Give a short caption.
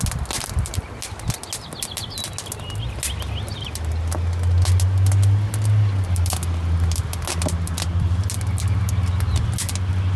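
Wood fire crackling in a steel-mesh fire pit.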